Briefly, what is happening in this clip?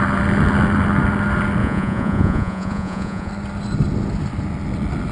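Propeller engine of an aerotow tug aircraft under power as it tows a hang glider up and away.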